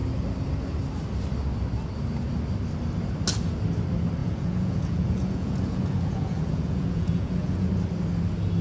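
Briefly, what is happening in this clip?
Road traffic running steadily.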